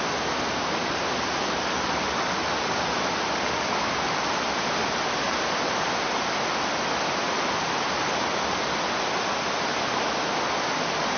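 A steady, even hiss of outdoor background noise, with no distinct knocks or calls standing out.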